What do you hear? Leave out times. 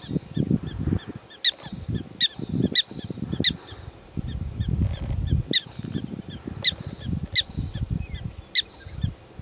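Black-tailed prairie dogs calling.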